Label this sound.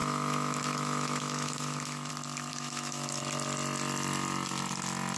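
vacuum sealer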